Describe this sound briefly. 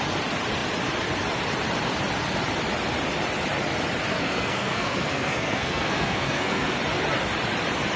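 Water rushing over a stepped rock cascade into a pool.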